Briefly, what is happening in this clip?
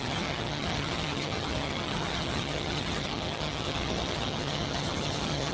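Steady rush of fast water pouring down a sloped channel, an unbroken noise without pauses or separate splashes standing out.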